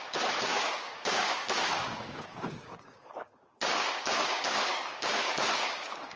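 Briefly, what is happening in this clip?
Pistol shots from a SIG P320 compact with a ported slide fired at targets during a match stage.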